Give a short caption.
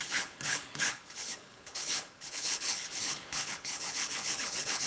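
Pencil scribbling rapidly on sketchbook paper in fast looping strokes.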